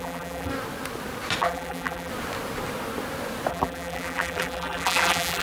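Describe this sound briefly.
A flying insect buzzing faintly, with a few short scraping and handling noises from work on a wooden bow.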